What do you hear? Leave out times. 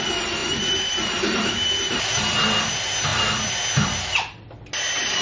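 Milwaukee cordless drill running into a wooden plank: two long runs with a steady whine that wavers slightly in pitch.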